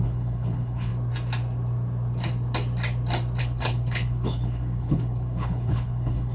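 Monte Carlo mini ceiling fan running with a steady low hum while its pull chain is worked: a run of sharp metallic clicks and chain rattles over a few seconds as the speed is changed.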